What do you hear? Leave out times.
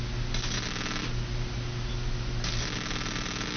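Microwave-oven transformer humming steadily while its voltage-doubler output arcs across a small gap, a buzzing crackle in three bursts.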